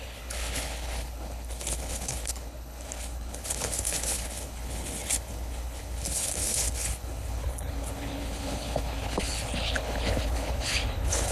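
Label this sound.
rustling vegetation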